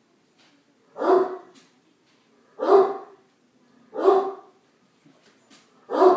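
A dog barking four times, single loud barks one to two seconds apart.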